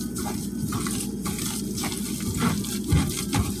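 Hands squeezing wet blended cabbage pulp in a strainer, with wet squishing and liquid running into the bowl below; a single dull knock about three seconds in.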